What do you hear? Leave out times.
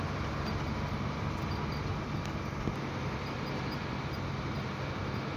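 Isuzu FTR truck's diesel engine running steadily with road noise, heard from inside the moving cab.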